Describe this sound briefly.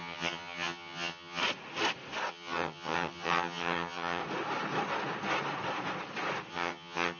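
Automatic car wash working over a truck.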